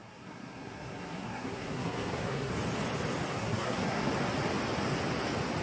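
Rushing sound of sea surf, fading in over the first few seconds and then holding steady.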